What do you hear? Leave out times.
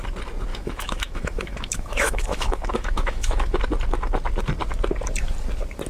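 Close-miked eating sounds: a person chewing and biting through glazed baby octopus, with many small, sharp, irregular mouth clicks throughout.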